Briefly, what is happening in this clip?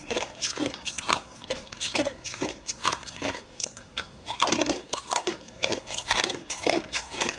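Hard clear ice cubes being bitten and chewed: a dense, continuous run of sharp crunches.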